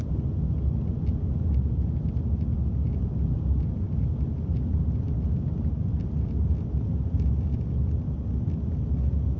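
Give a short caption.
Airbus A330neo's Rolls-Royce Trent 7000 engines at takeoff thrust, heard from inside the cabin during the takeoff roll and rotation: a loud, steady, deep rumble of engine and runway noise.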